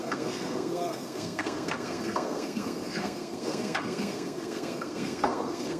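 Garlic, onion and coriander sizzling in oil in a large aluminium pot, stirred with a long-handled metal spatula that scrapes and knocks against the pot several times at irregular intervals.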